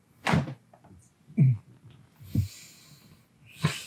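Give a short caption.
Chiropractic neck adjustment.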